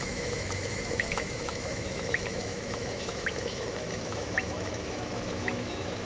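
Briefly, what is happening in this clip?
Water hissing and bubbling in a kettle heating on a stove, with small scattered pops and drips.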